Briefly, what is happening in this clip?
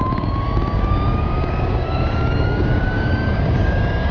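Motorcycle riding at road speed: wind and road noise.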